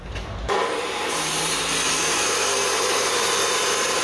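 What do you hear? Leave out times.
A few metal clanks as a 50x50 mm, 5 mm thick steel angle iron is set in the vise of an abrasive chop saw.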